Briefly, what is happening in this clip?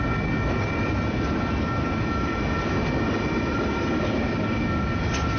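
Double-stack container well cars of a freight train rolling past close by, a steady rumble of wheels on rail with a few brief clatters. A steady high whine sits over the rolling noise.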